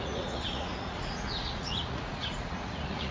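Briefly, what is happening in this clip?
Songbirds chirping and trilling over a steady low outdoor rumble.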